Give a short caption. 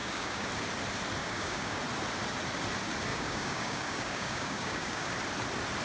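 Whitewater of a mountain creek rushing over rock ledges: a steady, unbroken rush of water with no change in level.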